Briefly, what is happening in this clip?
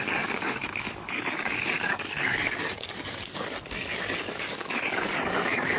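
Steady rush and splash of water running off a flat roof, with fine crackling spatter throughout.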